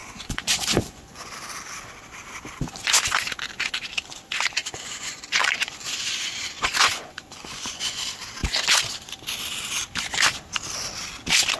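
X-Acto hobby knife blade slicing through paper on a cutting mat: short, faint, scratchy strokes at irregular intervals of about one a second as the curved edges are cut out.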